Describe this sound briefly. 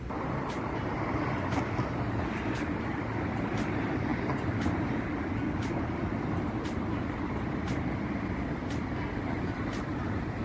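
Street traffic noise.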